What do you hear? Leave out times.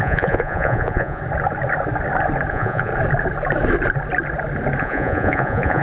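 Steady rushing and gurgling water noise picked up underwater by the camera.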